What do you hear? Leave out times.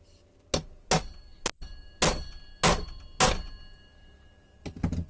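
Metal hand tool clicking and scraping in the rounded bolt heads of a Xiaomi M365 e-scooter deck, with sharp metallic clinks scattered throughout.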